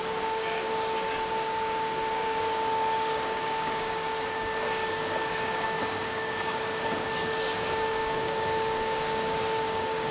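Electric drive of a 24-volt battery-powered 5-inch gauge model tram whining at one steady pitch as the car runs along, over a steady hiss.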